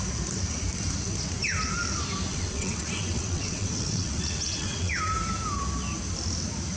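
Outdoor ambience: a steady low rumble and a steady high-pitched drone. Two short calls about three seconds apart each drop in pitch and then hold briefly. A single sharp knock comes near the end.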